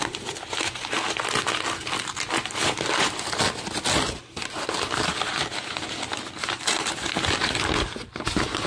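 Brown kraft packing paper crinkling and crumpling as it is unwrapped by hand, a dense run of paper crackles that pauses briefly twice.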